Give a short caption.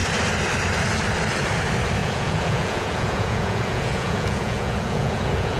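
Traffic on a wet street: tyres hissing through water on the pavement over a steady low rumble of engines, with wind buffeting the microphone.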